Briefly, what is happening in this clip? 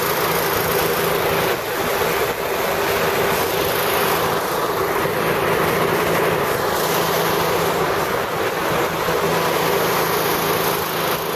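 Hovercraft engine and propeller running steadily under way, heard from on board over wind and water noise.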